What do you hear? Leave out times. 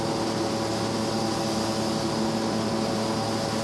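Compressed-air hiss of a gravity-feed paint spray gun applying paint, over a steady machine hum with several fixed tones.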